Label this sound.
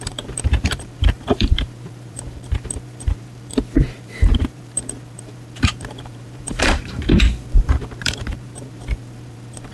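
computer mouse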